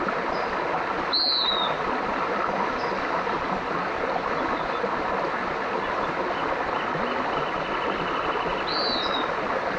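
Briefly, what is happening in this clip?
Mountain stream running steadily.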